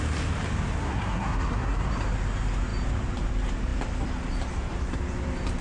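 Steady road-traffic noise: a continuous low rumble of vehicles running along the adjacent street.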